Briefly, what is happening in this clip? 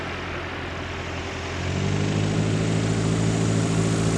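Cessna 170B's engine and propeller droning on a slow, low-power landing approach.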